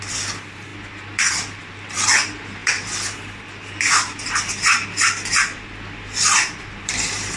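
Metal spatula scraping and stirring thick semolina pudding in a metal kadai as it cooks in ghee, in irregular strokes about one or two a second, some starting with a sharp clink against the pan.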